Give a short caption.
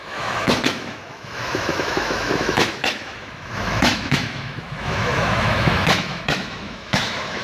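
Low-noise display fireworks: a steady rushing hiss from a ground fountain.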